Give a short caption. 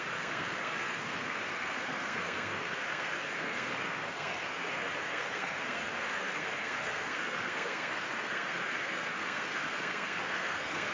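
Heavy rain pouring steadily onto a wet road and pavement, an even, unbroken hiss.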